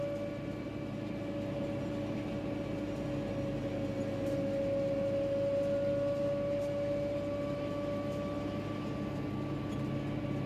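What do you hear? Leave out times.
Farm tractor driving along a road at a steady pace: engine and drivetrain give a steady drone with a whining tone on top that wavers slightly.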